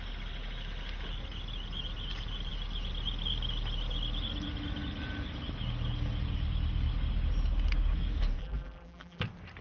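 A large saloon car rolling up slowly and stopping, its low engine and tyre rumble growing louder until it drops away suddenly about eight and a half seconds in. A few short sharp clicks near the end, the car's door handle and latch being worked.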